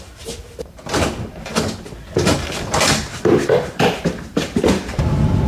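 A string of irregular knocks and thumps of varying loudness. From about four and a half seconds in, a steady low hum with a faint tone sets in.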